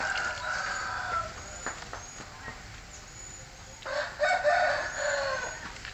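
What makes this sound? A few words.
rooster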